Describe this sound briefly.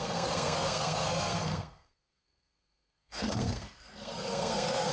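Crocodile vocalizing in two long bouts.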